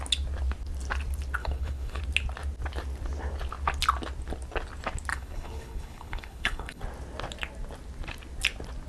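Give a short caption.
Close-miked chewing and biting of tandoori chicken, with many short, irregular crunches and wet clicks. A steady low hum runs underneath.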